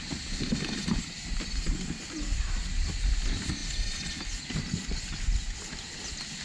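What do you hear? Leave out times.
Countryside ambience: a steady high-pitched hum.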